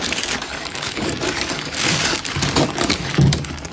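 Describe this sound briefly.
Crinkling and crackling of plastic and foil packaging bags as they are pulled open and stripped off a crypto-mining machine, irregular throughout, with a few sharper, louder crackles.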